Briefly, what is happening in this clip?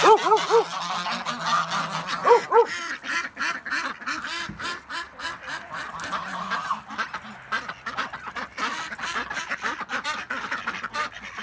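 A flock of white Sebastopol geese chattering and honking while they dabble their bills in the mud, a dense clatter running under the calls.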